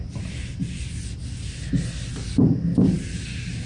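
A gloved hand rubbing polyurethane over a sanded wooden board, a steady hissing rub. Two short sharp knocks come a little under a second apart near the end.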